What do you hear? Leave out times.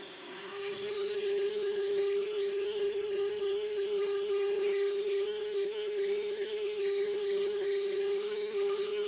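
Small CNC router spindle running with a steady high whine while its fine engraving bit carves a relief into wood, a noisy hiss over the whine.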